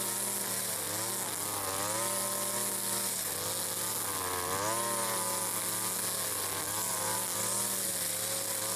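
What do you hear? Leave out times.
Small petrol engine of a handheld garden cutting tool running hard under load, its revs rising and falling continually as it cuts through growth.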